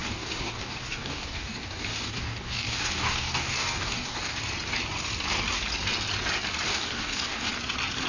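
Loaded wire shopping cart rolling and rattling across parking-lot asphalt, over a steady low rumble.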